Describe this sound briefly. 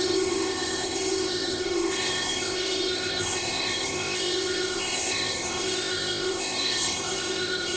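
Glass CNC milling machine's spindle running a steady whine while its cutter grinds thick glass under a spray of coolant water.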